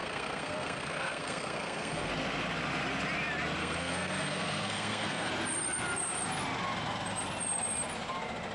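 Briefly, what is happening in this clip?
Fire trucks driving past at low speed, their diesel engines running, with engine pitch rising and falling as each one passes and the hiss of air brakes.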